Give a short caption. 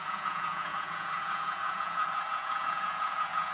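Sound-fitted 00 gauge model train approaching and running past: a steady sound-chip engine with the rattle and clatter of the model's wheels on the track, growing louder as it nears.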